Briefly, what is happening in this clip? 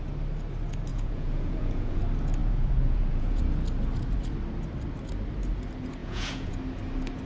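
Steel barber's scissors snipping short hair over a comb, a quick run of light metallic clicks of the blades closing.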